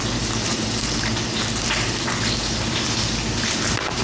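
Garlic butter sizzling in a frying pan on a stove: a steady hiss. Two sharp clicks come near the end.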